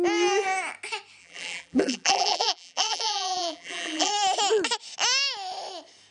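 Baby laughing in a string of short, high-pitched bursts with brief pauses between them.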